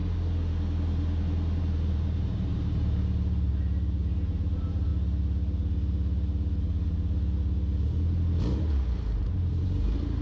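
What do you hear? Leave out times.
Nissan 240SX (S14) engine running through a freshly fitted HKS exhaust: a steady low idle.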